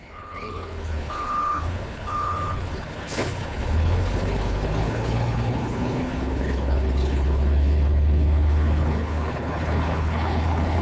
Morning traffic noise along Western Avenue, captured from a parking lot at the intersection of Ardsley Road in Guilderland, New York. With some radio sounds in the background.